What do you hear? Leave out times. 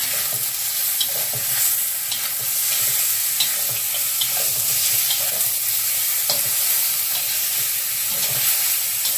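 Beef and tempeh sizzling in a stainless steel wok while a metal spatula stirs and scrapes them around the pan, with frequent short clinks of metal on metal.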